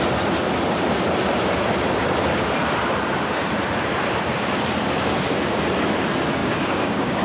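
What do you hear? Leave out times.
Freight train cars (tank cars and boxcars) rolling past close by, a loud steady rumble of steel wheels on rail with rhythmic clickety-clack over the rail joints.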